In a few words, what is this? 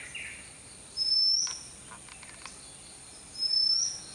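magpie-robin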